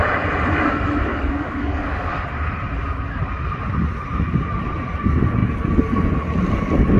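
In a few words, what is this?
jet engine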